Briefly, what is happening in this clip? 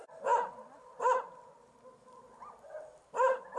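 A dog barking repeatedly, about eight short barks at irregular intervals, some in quick pairs.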